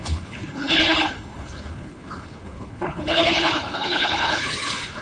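Goats bleating: a short bleat about a second in, then a long bleat from about three seconds in that quavers toward its end.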